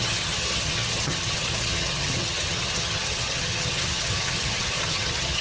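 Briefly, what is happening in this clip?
Beef and vegetables sizzling steadily as they stir-fry in a frying pan. A wooden spoon knocks and scrapes against the pan in scattered sharp clicks as the food is turned.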